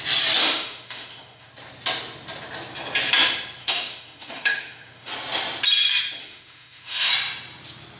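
A string of short scrapes and knocks from ceramic tile pieces being slid and set down on a manual tile cutter and the tiled floor; the loudest scrapes come about half a second in and around five and a half seconds in.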